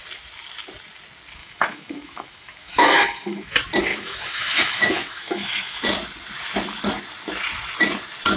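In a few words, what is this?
spatula stirring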